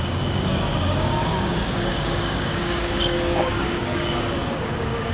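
Road traffic noise from a line of cars moving slowly along a highway: steady engine and tyre noise, with faint voices in the background.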